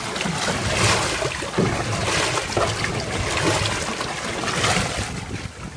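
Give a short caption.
Water splashing and sloshing around a Cessna 185 floatplane's floats as it is paddled.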